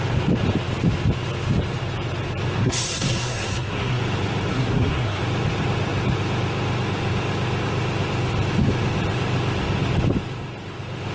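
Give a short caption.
John Deere 3010's six-cylinder propane engine running steadily.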